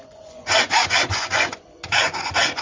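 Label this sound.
metal file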